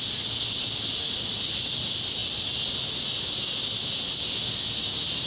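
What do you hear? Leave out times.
Steady, unbroken high-pitched chorus of insects droning.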